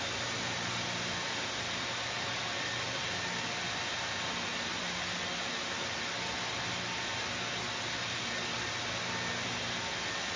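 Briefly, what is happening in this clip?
Circular knitting machine running: a steady mechanical whir with a broad hiss and a faint low hum underneath.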